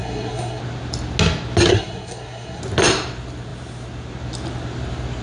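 A plate being set down on a table: three sharp knocks, two close together about a second in and a third about a second later, over a steady low hum.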